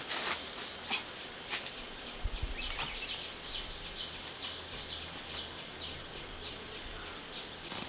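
Insects droning in a steady high-pitched whine, with scattered light clicks and rustles over it and a single low thump about two seconds in.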